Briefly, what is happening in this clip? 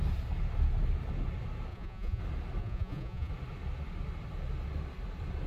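Steady low rumble of road and engine noise inside a moving vehicle's cabin.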